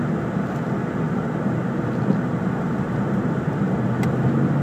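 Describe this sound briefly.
Steady road noise of a car driving, heard inside the cabin: engine and tyre hum.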